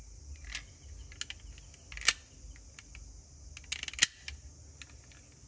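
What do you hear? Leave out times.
Diecast metal toy SUV being handled.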